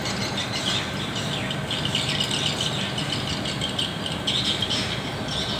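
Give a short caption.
Small birds chirping repeatedly in the trees, over a steady low hum of outdoor background noise.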